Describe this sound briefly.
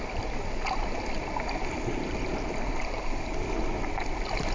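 Underwater ambience picked up by a camera in its housing.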